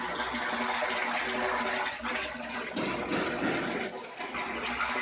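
Water churning and splashing inside a stainless-steel brewing kettle as its agitator stirs it. A steady, loud wash of water noise.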